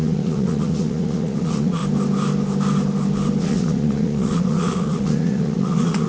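Wooden pencil scratching on paper in many quick short strokes, drawing letters, over a steady low hum.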